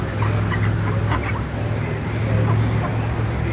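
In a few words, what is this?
duck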